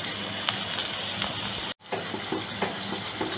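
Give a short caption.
About 300 grams of sliced onions sizzling steadily in hot coconut oil in an aluminium kadai as they start to deep fry.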